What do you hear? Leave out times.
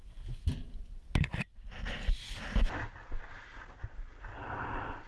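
Plastic scoop digging into granular chicken feed in a galvanized metal bin: gritty rustling and pouring of the feed, with a few sharp knocks.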